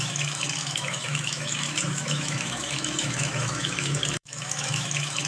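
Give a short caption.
Water running steadily from a faucet's aerated spout into a ceramic washbasin, a continuous splashing rush.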